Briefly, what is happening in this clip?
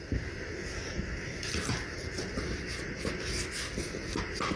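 Cardboard puzzle pieces being handled and pressed together on a cardboard box: faint scattered taps and rustles.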